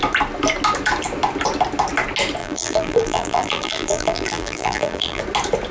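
Cooking oil pouring from a plastic bottle in a thin stream into a stainless steel pot of oil, making a continuous run of small, irregular splashes and drips.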